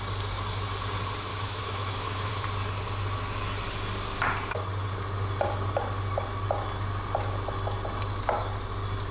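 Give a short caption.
A KitchenAid stand mixer's motor running steadily with a loud, even hum.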